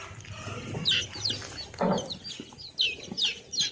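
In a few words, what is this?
rooster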